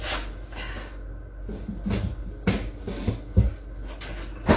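Scattered light knocks and clicks of a covered bowl being put away in a refrigerator and the door handled, over a low steady hum.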